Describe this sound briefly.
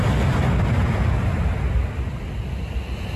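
Sea surf breaking and washing over a boulder shore, with wind on the microphone.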